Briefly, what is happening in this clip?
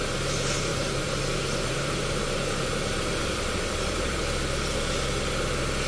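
Hand-held hot-air heat gun running steadily, its fan blowing with an even whoosh and a constant low hum while it shrinks heat-shrink tubing.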